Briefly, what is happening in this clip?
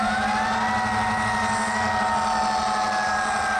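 Fire truck siren wailing.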